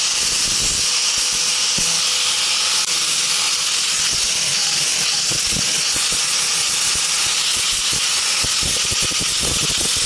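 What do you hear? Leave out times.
Handheld electric angle grinder with an abrasive sanding disc grinding a wooden shovel handle: a steady motor whine under the hiss of the disc on the wood.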